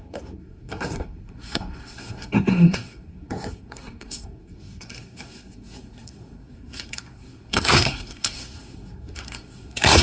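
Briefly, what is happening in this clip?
A deck of oracle cards being shuffled by hand.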